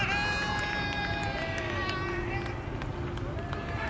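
People shouting on a cricket field while the batsmen run between the wickets: high, drawn-out calls in the first two and a half seconds, with a few sharp knocks.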